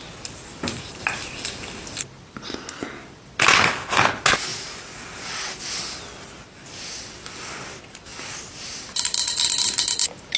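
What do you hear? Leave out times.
Close-miked ASMR sounds of oiled hands on the face: soft rubbing and scattered sharp clicks.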